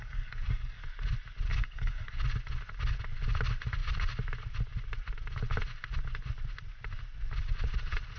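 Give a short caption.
Mountain bike riding fast down dirt singletrack: knobby tyres rolling and crunching over dirt and dry leaves, the bike rattling and clattering over bumps, with a heavy low rumble throughout.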